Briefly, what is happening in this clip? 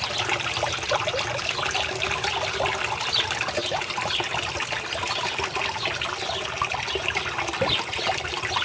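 Water from a small spout pouring into a fish pond, a steady trickling splash.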